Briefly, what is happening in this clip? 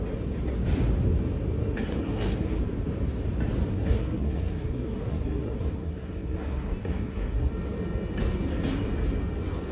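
Freight train of cars loaded with garbage containers rolling past at slow speed: a steady low rumble of steel wheels on rail, with repeated clacks as the wheels pass over rail joints.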